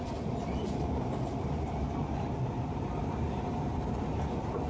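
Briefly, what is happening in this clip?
Siemens C651 MRT train running, heard from inside the passenger car: a steady rumble of wheels and running gear with a constant hum.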